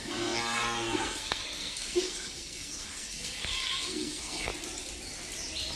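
One long, low, steady animal call lasting about a second, starting just after the beginning, followed by a few faint clicks and short calls.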